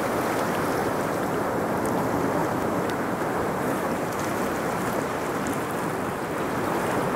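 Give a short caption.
Steady rushing of sea surf washing onto a sandy beach.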